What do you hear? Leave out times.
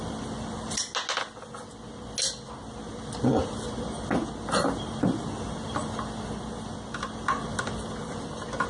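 Irregular small clicks, taps and clinks of hand tools and small metal parts against a vacuum cleaner motor as it is taken apart.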